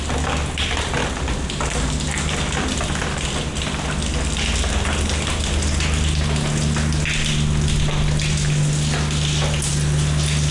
Punto Franco Nord, Trieste, Italy - walk in former workshop, rain
walk through derelict workshop building, rain drops falling from the broken ceiling. (SD702, AT BP4025)